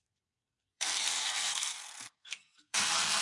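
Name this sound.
cordless ratchet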